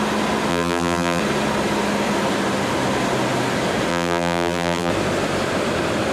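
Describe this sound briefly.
Cabin noise inside a Cessna 150 in flight: the Continental O-200 four-cylinder engine and propeller running steadily under a hiss of wind.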